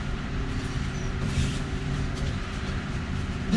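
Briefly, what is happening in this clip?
Steady low mechanical hum, with faint rustles and light clicks as nylon harness webbing is pulled and threaded around a metal bar.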